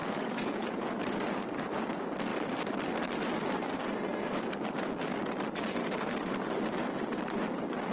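Passenger express train running at speed: a steady rushing noise thick with irregular rattling and clatter, with wind buffeting the microphone.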